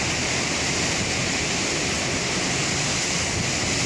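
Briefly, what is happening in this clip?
Hurricane wind and heavy rain: a steady, loud rush of noise with wind buffeting the microphone.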